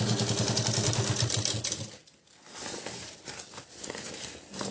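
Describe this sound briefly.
Sewing machine stitching in two runs of rapid, even needle strokes.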